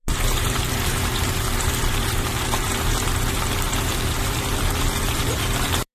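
Hot oil sizzling steadily as small whole fish fry in the non-stick pot of an electric multicooker. It starts after a brief gap and cuts off abruptly near the end. The tail of a sung note ends just at the start.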